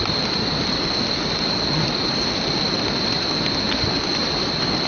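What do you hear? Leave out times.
Meat sizzling on a grill grate over a crackling wood fire, with a few sharp pops and clicks. A steady high chirring of night insects runs underneath.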